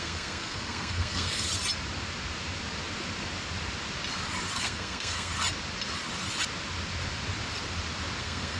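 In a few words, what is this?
wood scraping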